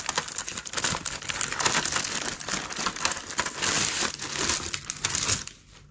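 Clear plastic bag crinkling and rustling as a board game player board is worked out of it. The crackling stops about five and a half seconds in.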